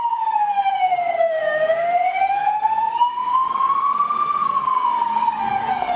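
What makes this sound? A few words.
siren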